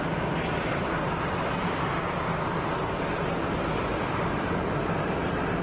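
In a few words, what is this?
jet engine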